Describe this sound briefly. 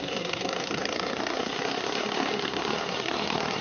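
Racing ride-on lawn mower engine running hard at close range.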